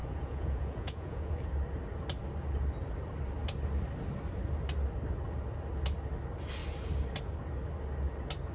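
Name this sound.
freight train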